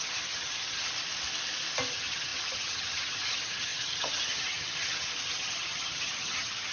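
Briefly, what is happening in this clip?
Bacon sizzling steadily as it browns in a frying pan, with a few light knocks.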